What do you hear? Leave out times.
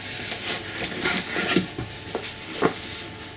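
Paper and cardboard rustling and scraping as a user's manual is lifted and slid out of its cardboard box, with a few short soft knocks.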